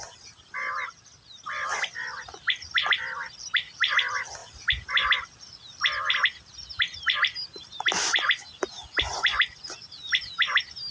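Common quail calling: rough, lower notes repeated about once a second, then from about two seconds in sharp, high whistled notes in quick pairs and threes, repeated in bursts.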